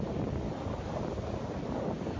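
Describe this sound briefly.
Wind buffeting the microphone over the steady rush of ocean surf breaking on the shore.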